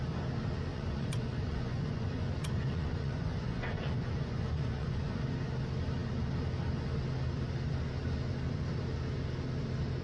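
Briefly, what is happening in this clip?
Steady low engine or machinery drone with an even hum, no change in pitch.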